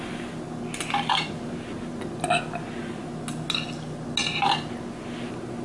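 Metal chopsticks clinking against a glass baking dish while picking up noodles: several sharp clinks, each with a brief ring.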